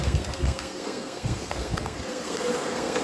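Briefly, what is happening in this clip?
Honeybees buzzing steadily over an open hive.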